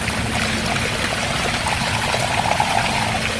Taomi Line., Puli Township - The sound of water
The sound of water
Zoom H2n MS+XY